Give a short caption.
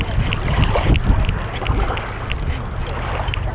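Wind rumbling on the microphone and water lapping at the shore.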